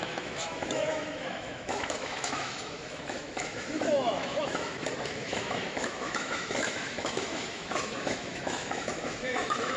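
Pickleball paddles hitting a plastic pickleball, sharp pops at irregular intervals through a rally, with more hits from neighbouring courts. The pops echo in a large indoor hall over the chatter of players' voices.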